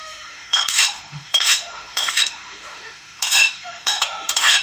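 Metal spatula scraping and knocking against a plate as shredded pechay is pushed off it into a wok: a run of about six sharp clinks and scrapes, unevenly spaced.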